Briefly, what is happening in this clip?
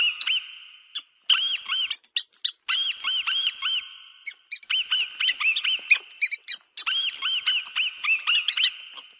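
Mouse squeaking.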